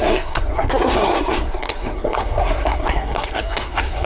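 Close-up chewing of crispy fried Chinese chives: a quick, irregular run of crunchy clicks.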